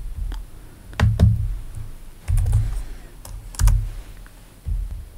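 Irregular clicks of a computer mouse and keyboard keys, about nine in all, several with a soft low thud beneath them, as a dimension value is entered on a computer.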